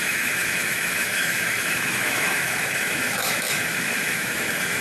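Two quick light clicks, a fraction of a second apart, from a small metal gimbal gyroscope being handled, over a steady faint hiss.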